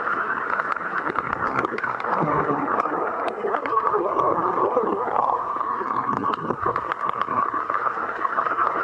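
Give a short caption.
Underwater sound picked up by a camera in its waterproof housing while snorkeling: a steady gurgling, rushing wash of water.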